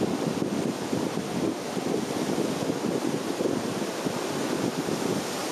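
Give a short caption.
Ocean surf: a steady wash of breaking waves and rolling whitewater.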